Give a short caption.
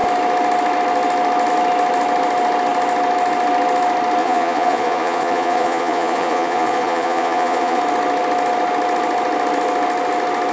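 Home-movie film projector running: a steady mechanical whir with a constant whine and a fast, even clatter from the film advance.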